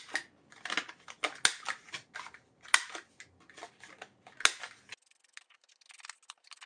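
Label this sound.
paper punch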